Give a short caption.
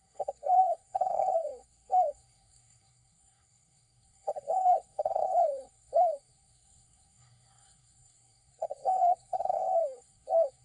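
Spotted dove (tekukur) cooing.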